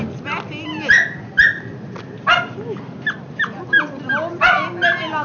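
Tibetan Spaniel yipping and whining in a rapid series of short, high calls that drop in pitch, with several louder, sharper yelps among them.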